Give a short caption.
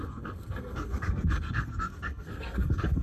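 White bull terrier panting hard, open-mouthed, as it plays with a soccer ball, with a low rumble underneath.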